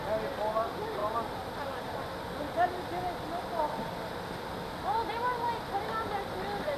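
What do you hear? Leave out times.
Indistinct chatter of several people talking at a distance from the microphone, over a steady rushing background noise.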